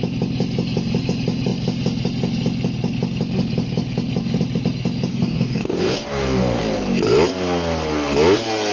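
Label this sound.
motorcycle engine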